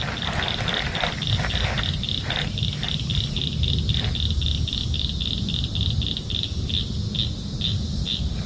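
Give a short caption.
An animal calling.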